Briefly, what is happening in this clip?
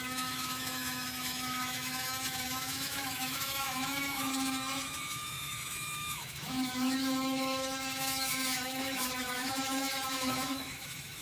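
Stryker XPS powered ambulance stretcher's electric motor whining steadily as the stretcher is powered out of the ambulance and its legs extend.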